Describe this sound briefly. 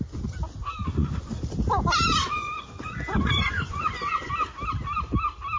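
Herring gulls calling.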